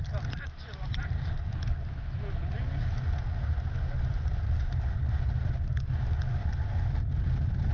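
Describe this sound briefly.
Wind buffeting the microphone of a camera on a wooden horn sled racing downhill and gathering speed, with the runners hissing over the snow.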